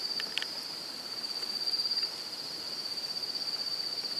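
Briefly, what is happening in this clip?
Steady high-pitched chirring of a night cricket chorus, faint, with a few sharp clicks scattered through it.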